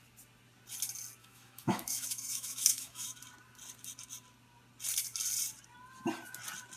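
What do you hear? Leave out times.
A puppy playing at an extended steel tape measure: several short hissing bursts.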